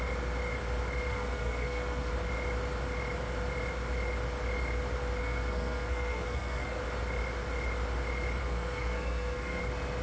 Noisy refrigerator with sound machine playing crickets
I stayed in a studio apartment hotel in Philadelphia and the refrigerator that was in the kitchen (which was essentially also the bedroom) was noisy all night. I attempted to play the sounds of night crickets on a sound machine to "cover it up" to no avail.
The result is what sounds like (maybe) a noisy humming air conditioner on a hot summer night.
machine, conditioner, machinery, air, machine-hum, night, crickets, field-recording, insects, refrigerator, summer